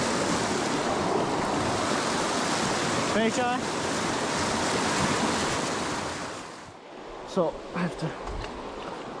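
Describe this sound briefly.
Fast, shallow stream water rushing and splashing right against the microphone, a loud steady hiss of churning water.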